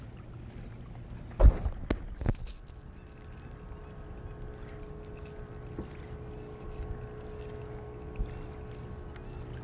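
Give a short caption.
Hobie Outback fishing kayak under way on calm water: a steady low rumble of hull and water.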